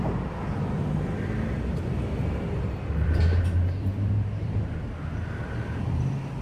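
Street traffic: a motor vehicle's engine running close by, a steady low rumble that swells for about a second about halfway through.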